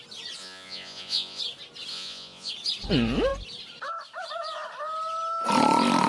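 Birds chirping, then a whistling glide that swoops down and back up about two and a half seconds in, followed by a few short rising tones and a held tone. Two loud harsh noises come near the end.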